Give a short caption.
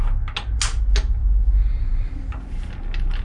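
Steel gears of an Archdale horizontal mill's gearbox being handled and slid onto their splined shafts: many sharp metallic clinks and clicks.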